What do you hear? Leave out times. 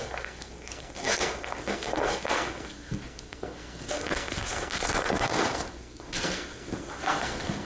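Stiff brown paper postal wrapping crinkling and tearing in irregular rustles as it is cut open and peeled away from a taped cardboard box.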